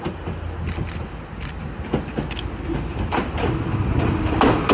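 CRRC 'Bison' multi-system electric locomotive approaching along the track, growing steadily louder as it nears. Sharp clicks sound from the rails, and a steady hum comes in over the last second or so.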